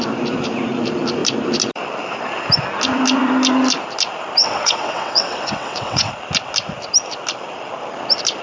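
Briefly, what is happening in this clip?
Male European stonechat calling over and over: short high whistles mixed with sharp clicking 'tack' notes, the call that sounds like two stones knocked together.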